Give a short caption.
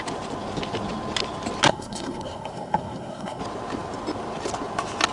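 Scattered sharp clicks and small metallic taps of a ratcheting screwdriver and small drive mounting screws being handled.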